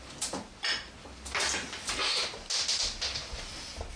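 A handful of sharp knocks and clatters, about five in the first three seconds.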